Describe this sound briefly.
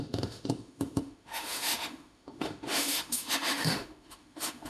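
Pry tool working around the edge of an iPhone 16 Plus back glass, scraping and cutting through the heat-softened adhesive in short, uneven scratchy strokes.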